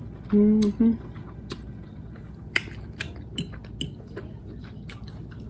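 Chewing of chitterlings with small mouth clicks and a fork clicking against a glass bowl, with one sharper click about two and a half seconds in. A short hummed 'mm-mm' about half a second in.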